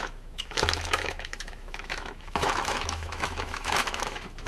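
Close-miked chewing of a cabbage-leaf wrap of jjolmyeon noodles: a string of crisp crunching and crackling. A sharp knock comes just before the end.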